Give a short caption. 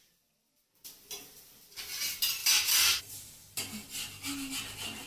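A metal utensil scraping and clattering against a pan on a gas stove while a chilra cooks.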